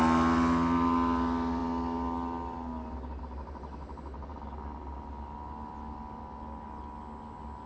At level crossing, Birds, Train traveling through, The weather is very hot
Zoom H2n MS+XY